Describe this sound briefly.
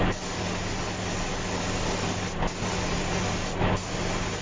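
Paint spray gun hissing continuously with a steady low hum underneath.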